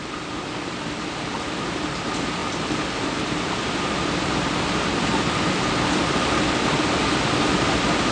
Sound effects > Natural elements and explosions
Recording of a late night rain shower from my condo's deck. The beginning has light rain hitting the deck and nearby trees. Some sounds of water dripping in a nearby gutter can also be heard. The rain does eventually intensify so the sounds are just rain hitting the deck and the trees. Recorded with a Zoom H6 Essential Edited in AVS Audio Editor software.